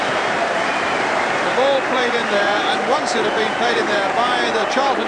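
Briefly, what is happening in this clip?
Football stadium crowd noise: many voices shouting and chanting at once, with scattered clapping, holding at a steady level.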